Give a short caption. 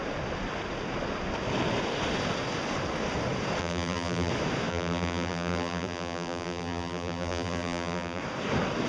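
Small sea waves breaking and washing in foam over a flat rock shelf.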